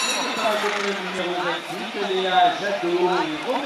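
Background voices talking, a low spread of indistinct speech around the arena, with no clear hoof sounds standing out.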